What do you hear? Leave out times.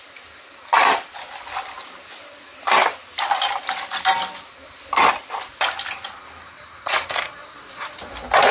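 Water sloshing and splashing in a steel bowl as crab pieces are scrubbed by hand.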